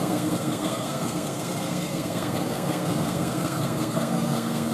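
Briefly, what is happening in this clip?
Grizzly G0513X2 band saw running and cutting through a thick block of wood, a steady loud whir.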